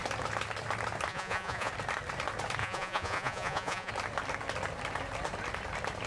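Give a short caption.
A street crowd clapping and applauding steadily, with voices mixed in.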